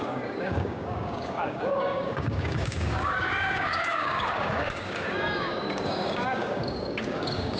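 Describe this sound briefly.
Fencers' footwork on a sabre piste in a large echoing hall: stamping, thuds and shoe squeaks, with voices and calls around the hall.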